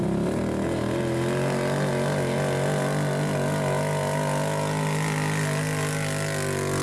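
Can-Am Outlander 800 ATV's V-twin engine running hard at a steady, high pitch under heavy load as it drags a weight sled down the pulling track.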